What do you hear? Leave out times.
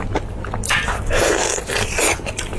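Close-miked eating.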